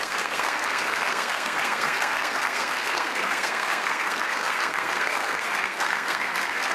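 Audience applause, a steady crowd of hands clapping, which cuts off suddenly near the end.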